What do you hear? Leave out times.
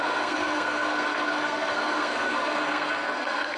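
A kei truck driving along a road, its engine running and its tyres rolling on the surface, heard as a loud, steady rush from a camera mounted low beside a wheel.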